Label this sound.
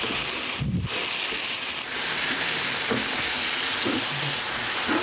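sizzling food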